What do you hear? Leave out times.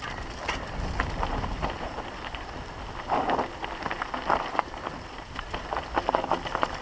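Mountain bike descending rocky dirt singletrack: tyres crunching over gravel and stones, and the bike rattling and clattering over bumps, over a steady low rumble.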